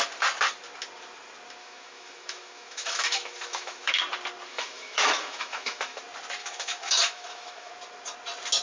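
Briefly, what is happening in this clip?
Scattered light metal clinks and taps as steel tools, a tape measure among them, are handled against a square-tube steel workbench frame while its legs are measured and marked for cutting.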